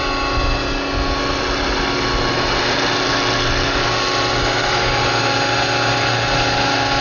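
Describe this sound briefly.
Scale RC helicopter in flight: a steady whine from its motor and rotor drive over a lower rotor noise.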